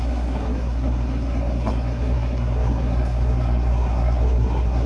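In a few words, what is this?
machine hum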